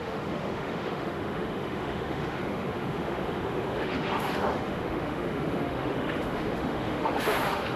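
Fast, silt-laden river rushing steadily, with three short louder splashes in the second half as a cast net is hauled in through the water.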